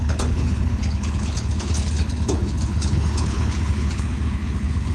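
Pickup truck engine idling with a steady low drone, with a few light clicks over it.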